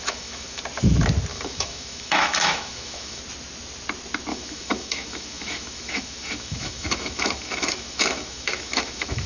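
Scattered small metal clicks and ticks as screws and the retaining bands are worked off the end of an electric pump motor, with a dull thump about a second in and a short rattle about a second later.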